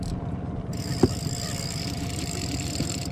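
Steady low rumble of the boat's outboard motor running. A single sharp knock comes a little over a second in, and a high hiss joins at about the same time.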